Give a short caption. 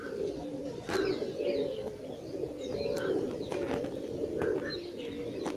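Birds in the background.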